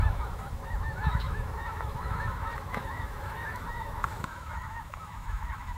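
Mixed flocks of snow geese and greater white-fronted geese calling in flight overhead: a dense chorus of many overlapping short honks that thins and fades toward the end.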